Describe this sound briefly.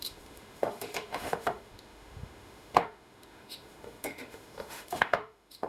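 Claw hammer working short steel nails out of pallet boards: irregular sharp metal-on-wood knocks and clinks, in quick runs broken by short pauses.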